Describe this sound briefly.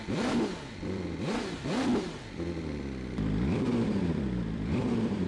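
2023 BMW S1000RR's inline-four running on a cold start through a Racefit Growler X titanium end can, idling steadily.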